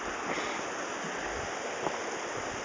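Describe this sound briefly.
Steady rushing of a mountain creek and small waterfall, even and unbroken, with a few faint clicks.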